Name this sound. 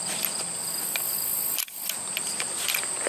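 revolver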